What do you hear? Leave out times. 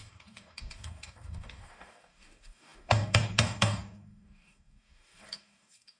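Metal clicks and knocks as a crankshaft is clamped in a milling-machine vise.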